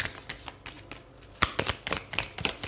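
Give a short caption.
A deck of round oracle cards being shuffled by hand: quick runs of light clicks and snaps as the cards slap together, broken by short pauses.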